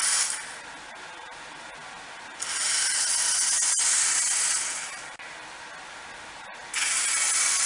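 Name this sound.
DC motor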